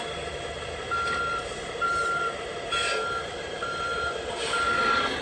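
Reversing beeper of an RC Mercedes-Benz Zetros 6x6 truck's sound module: one high steady beep about every second, starting about a second in. The beeps sound over the module's steady running sound, with a couple of short hisses.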